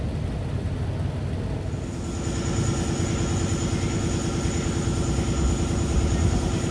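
Range Rover V8 engine idling through a muffler-deleted exhaust: a low, steady rumble. About two seconds in the sound changes abruptly to a brighter mechanical drone with an even pulsing and added hiss.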